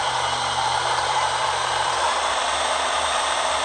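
Hydraulic pump of an RC crane truck whirring steadily while the Palfinger loading crane moves its load. A low hum under the whir cuts out about halfway through.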